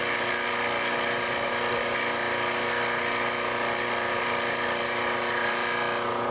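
Horizontal boring machine's motor running steadily at about 1,000 RPM while a brad-point bit bores a 3/8-inch dowel hole into alder wood. The higher hiss of the cut fades near the end, leaving the steady motor hum.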